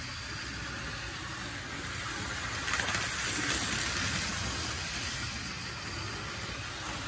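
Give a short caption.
Small electric motors of a Tyco HO-scale train and slot car running around the layout.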